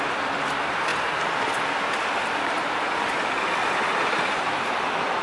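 Steady, even hum of city road traffic.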